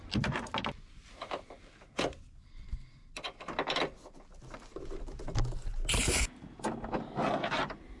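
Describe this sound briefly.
Irregular clunks, knocks and rustling of things being handled and set down.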